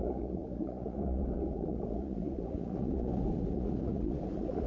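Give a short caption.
Underwater sea recording with whale vocalizations.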